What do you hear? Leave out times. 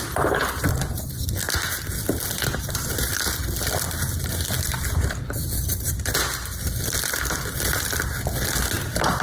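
Hard blocks of Z-Athletic gym chalk crushed and snapped by hand into a pile of powder and fragments: dense, irregular crunching with frequent sharp cracks.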